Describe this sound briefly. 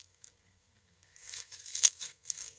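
Crunchy glue slime with foam beads being kneaded and squeezed by hand, giving irregular sticky crackles and snaps.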